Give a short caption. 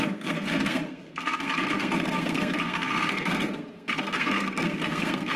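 Many children beating plastic buckets with drumsticks together, a dense rapid drumming that stops for a moment several times before carrying on.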